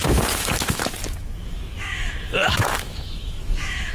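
Several sharp cracks and clicks in the first second, then a brief wordless vocal sound a little past halfway.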